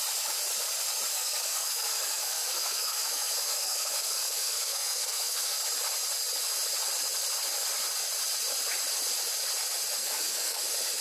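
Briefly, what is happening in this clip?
Plasma torch of a DIY CNC plasma cutter cutting a metal plate.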